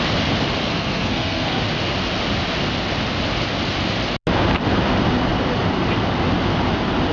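Waterfall cascades rushing over rocks: a steady, loud roar of falling water with a very brief break about four seconds in.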